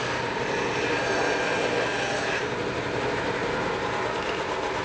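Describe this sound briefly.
Bandsaw running and cutting the wedge slot (kerf) into the top of a wooden axe handle: a steady sawing rasp as the wood is fed through the blade.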